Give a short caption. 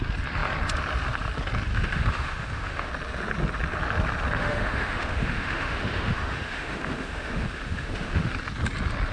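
Wind rushing over a handlebar-mounted camera's microphone, with the rumble of a mountain bike's tyres and rattling of the bike over a rocky dirt trail on a fast descent.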